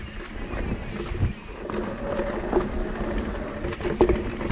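Wind buffeting the microphone of a camera on a moving mountain bike, a steady low rumble, with scattered knocks and rattles from the ride. The loudest knock comes a little after four seconds in.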